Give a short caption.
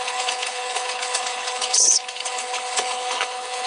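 Wire mesh being cut with hand snips.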